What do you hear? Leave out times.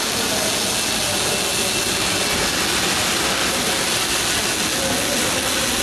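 MIG welding arc crackling and hissing steadily as a wire-fed torch lays a weld on a steel beam.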